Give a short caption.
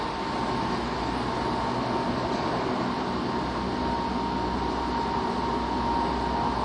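Kobe Municipal Subway 3000 series train running between stations.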